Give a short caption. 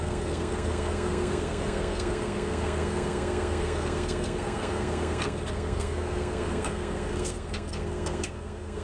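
Heavy truck engine idling steadily, with scattered sharp metallic clinks and clicks of tow chain and hooks being handled against the steel frame and crossbar.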